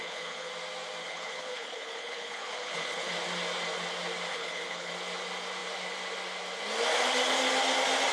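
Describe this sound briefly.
Countertop personal blender puréeing whole strawberries.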